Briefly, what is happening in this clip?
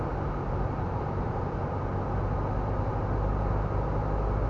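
Steady drone of a light airplane's engine and propeller in flight, a low even hum under a wash of airflow noise.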